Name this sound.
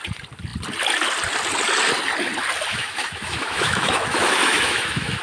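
water splashing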